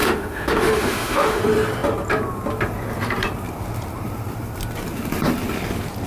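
Ribeye steaks searing under an infrared gas broiler running at over 1,500°F, fat popping and crackling in scattered sharp ticks over a steady low hiss, with one louder click about five seconds in.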